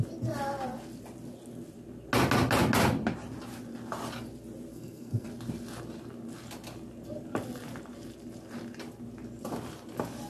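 Wooden spoon stirring rice in a large nonstick frying pan, with four quick sharp knocks of the spoon against the pan about two seconds in, and a few fainter knocks later. A steady low hum runs underneath.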